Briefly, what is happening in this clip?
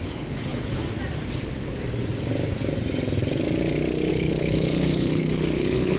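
Street traffic: motorcycles and a minibus going by with a steady low rumble.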